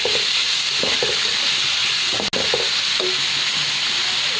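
Diced potato and onion sizzling steadily in hot oil in a wok, being stirred with a spatula. The sizzle cuts out for an instant about halfway through.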